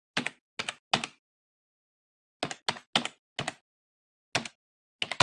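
Typing on a keyboard: about a dozen single keystrokes in three quick groups of about four, with pauses between the groups.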